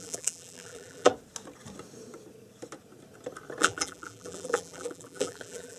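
Irregular small clicks and knocks from a blue multi-turn potentiometer being wiggled and worked loose by hand from a circuit board. The loudest is a single sharp click about a second in.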